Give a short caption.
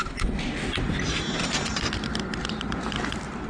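Crunching footsteps on debris and broken glass: scattered sharp clicks and cracks.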